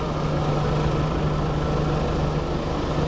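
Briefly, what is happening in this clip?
Kubota M6040 tractor's four-cylinder diesel engine running steadily under load while it pulls a rotary tiller through flooded paddy mud.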